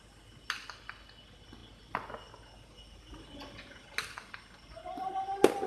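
Jai alai pelota striking the fronton wall and floor during a rally: a series of sharp cracks about every one and a half to two seconds, the loudest near the end. A voice calls out briefly just before the last crack.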